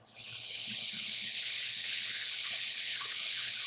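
Oil squeezed from a squeeze bottle onto Brussels sprouts on a hot flat-top griddle, sizzling: a steady hiss that starts a moment in and builds over the first second, with faint crackles.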